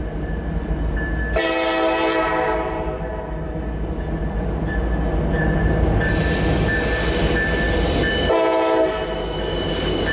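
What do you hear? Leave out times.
Freight train locomotive's air horn sounding three blasts.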